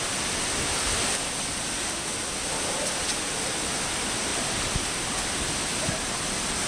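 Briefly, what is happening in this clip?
Typhoon wind and rain, a loud steady rushing noise with wind buffeting the microphone in low thumps.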